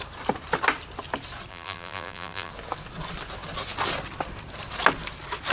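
Cleavers and knives cutting into pineapple rind: scattered short, sharp cuts and taps from several people peeling pineapples at once, the loudest about five seconds in.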